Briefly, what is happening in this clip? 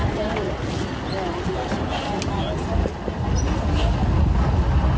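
Busy street sounds: vehicle engines running with a steady low rumble, traffic noise and the voices of people around.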